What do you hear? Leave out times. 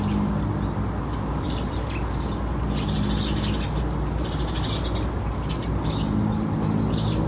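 Small songbirds giving short, repeated chirps, scattered throughout, over a low steady hum.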